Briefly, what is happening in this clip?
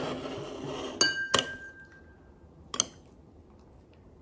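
Metal chopsticks scraping and clinking against a plastic takeout tray and a ceramic bowl while serving saucy tteokbokki.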